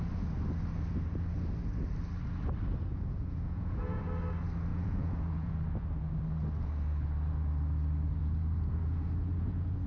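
Dodge Challenger R/T's 5.7-litre HEMI V8 running at low revs on a climb, its low note deepening slightly and getting a little louder about two-thirds of the way through. A car horn gives one short toot about four seconds in.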